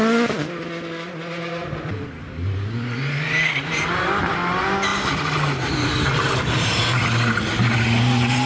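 Rally car engines on a stage: a Hyundai i20 WRC car accelerating away, its engine loud and then falling off about half a second in. From about two and a half seconds in, a second rally car's engine is heard approaching, rising in pitch and growing louder.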